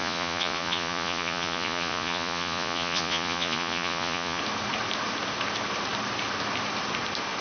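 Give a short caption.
A cat licking Churu paste from a squeeze tube.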